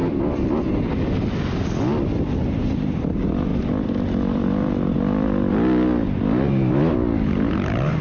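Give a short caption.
Several motocross bikes racing together, their engine notes overlapping and rising and falling continuously as the riders open and close the throttle around the track.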